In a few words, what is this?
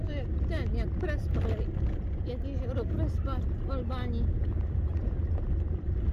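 dog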